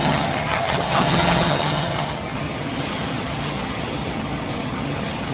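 Small electric concrete mixer running, its drum turning as wet concrete tips out into a wheelbarrow. About two and a half seconds in, the sound drops to a quieter steady hum.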